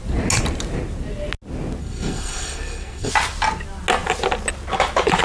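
Light clicks and rustles of small plastic toy pieces being handled.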